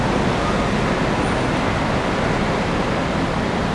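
Steady street traffic noise: a continuous, even rumble with no distinct events.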